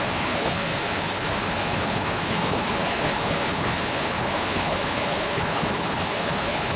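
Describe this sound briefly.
Steady road noise inside an Orion V transit bus cruising on a wet highway: tyre hiss on wet pavement and engine noise, with a faint steady whine.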